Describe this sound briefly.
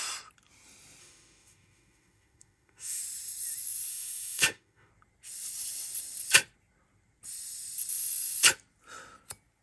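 Dry puffs drawn through a freshly filled Hellvape Fat Rabbit RTA (rebuildable tank atomizer) without firing the coil, to relieve internal pressure so the tank doesn't leak.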